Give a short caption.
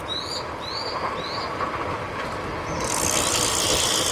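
Riding noise from a bicycle coasting downhill.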